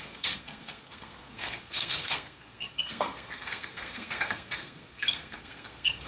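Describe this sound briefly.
A small finch pecking at berries in a glass bowl: irregular light clicks and taps of its beak on the berries and the glass, coming in quicker clusters now and then, with short high chirps in between.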